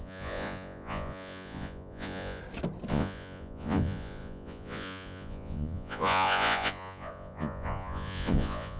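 Van doors being shut and handled: several separate thumps and knocks, the sharpest about three and eight and a half seconds in, with a brief higher-pitched sound about six seconds in.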